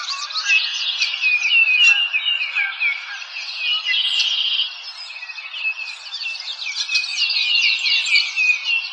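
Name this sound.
birds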